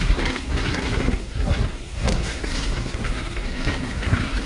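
Mountain bike rolling fast down a dirt singletrack: knobby tyres rumbling over dirt and small rocks, with many small clicks and rattles from the bike over a steady low rumble.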